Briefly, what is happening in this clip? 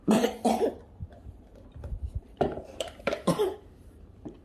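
A string of short coughs, coming in small clusters with pauses between them.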